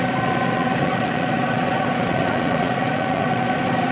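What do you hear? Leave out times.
Concrete mixer truck's diesel engine running steadily while the drum turns to discharge concrete down the chute, with a constant hum of several steady tones.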